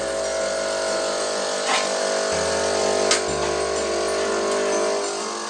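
Philips bean-to-cup espresso machine running with a steady mechanical hum. Two sharp clicks come about two and three and a half seconds in.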